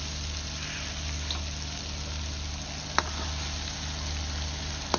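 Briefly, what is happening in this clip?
Chopped onion, tomato, garlic and ginger sizzling in oil in a stainless steel wok as the masala is fried down, stirred with a steel ladle that clicks against the pan a few times.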